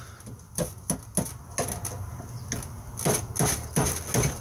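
Sharp metallic clicks of pliers working the propeller's cotter pin on a small outboard's lower unit, bending the pin over so the prop stays on. A few faint clicks come first, then about five sharper ones in quick succession in the last second and a half.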